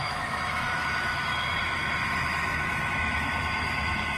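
Factory-fitted DCC sound of a model Class 66 diesel locomotive: the recorded engine note of a running Class 66 played through the model's small speaker, a steady hum of several held tones that sag slightly in pitch, over a low rumble of the train rolling on the track.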